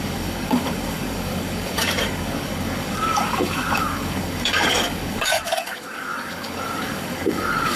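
Steel utensils clinking against a metal cooking pan as ground masala paste is scraped out of a stainless steel mixer-grinder jar: a few sharp clinks and knocks, the loudest about five seconds in.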